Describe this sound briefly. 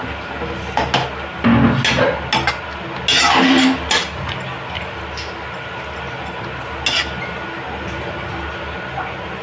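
Spatula clinking and scraping against a metal kadhai as chow mein noodles boiling in water are stirred and separated.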